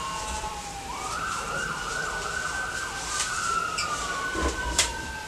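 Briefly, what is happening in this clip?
A siren wailing in long, slow falling and rising sweeps.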